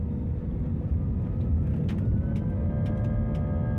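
Airbus A320 jet engines heard from inside the cabin over a deep, steady rumble. About two seconds in, a whine of several tones rises in pitch and then holds steady as the engines spool up for takeoff, with scattered sharp ticks on top.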